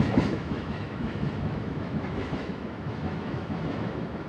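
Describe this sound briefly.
Electric commuter train pulling away, its wheels clacking over rail joints.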